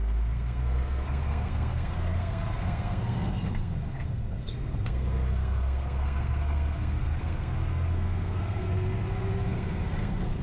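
Work truck's engine heard from inside the cab while driving, a steady low drone with the revs climbing in a rising whine twice and dropping back between, as it accelerates through the gears.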